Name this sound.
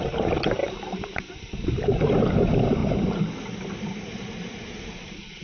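diver bubbles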